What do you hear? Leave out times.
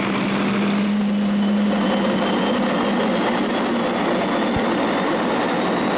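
Jet aircraft engines running, in several shots cut together: a high whine that slowly rises in pitch.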